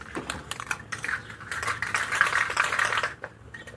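A can of red spray paint being shaken, its mixing ball rattling in fast clicks, which stop about three seconds in.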